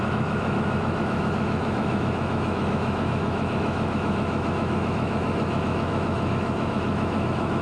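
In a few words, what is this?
tank engine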